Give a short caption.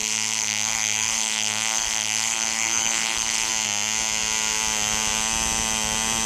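1960 M.E. Heron 1cc model aircraft diesel engine running flat out on a test stand, turning an 8x6 Keilkraft propeller: a steady, high-pitched buzz with a slight waver.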